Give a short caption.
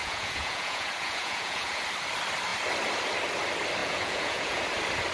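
Heavy rain pouring steadily, a dense, even hiss of downpour.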